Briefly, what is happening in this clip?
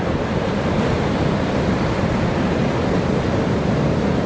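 Ocean surf breaking and washing up the beach in a steady, loud rush.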